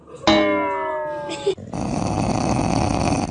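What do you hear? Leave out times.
A dog making long, rough, raspy vocal noises, somewhere between a growl and a snore. There are two loud stretches with a quieter one between them, and they follow a brief call that falls in pitch.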